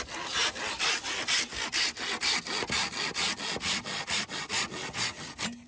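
Z-saw Japanese pull saw cutting through a thick green bamboo culm, a steady rasping stroke about twice a second; the sawing stops about five and a half seconds in.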